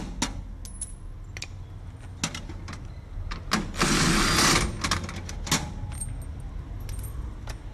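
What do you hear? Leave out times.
Hand tools clicking, tapping and scraping on a steel mailbox door and its cam lock as the old lock is worked loose and removed. Scattered sharp metal clicks.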